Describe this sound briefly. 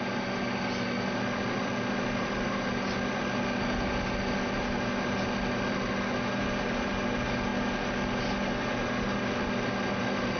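Electric drive motor of a radio-controlled model boat running at an even speed, heard from the boat's onboard deck camera: a steady hum at a constant pitch under a hiss.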